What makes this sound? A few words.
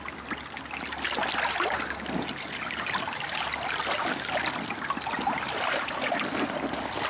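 creek water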